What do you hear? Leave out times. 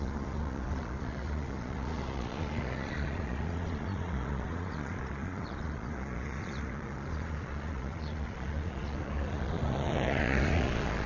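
Motor traffic passing: a steady low rumble with two vehicles swelling and fading.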